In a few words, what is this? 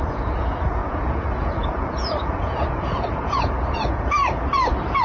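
wind, animal call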